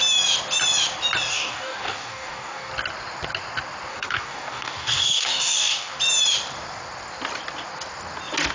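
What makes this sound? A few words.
songbird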